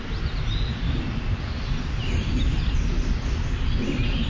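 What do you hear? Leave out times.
Woodland ambience: birds chirping sporadically in the distance over a low rumbling background.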